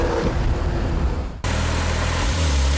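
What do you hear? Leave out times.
Porsche 911 Turbo S (991) twin-turbocharged 3.8-litre flat-six accelerating hard.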